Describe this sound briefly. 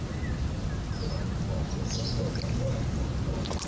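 Water splashing and trickling in short irregular bursts as a large mirror carp is lowered into the lake by hand and held in the water for release, over a steady low rumble.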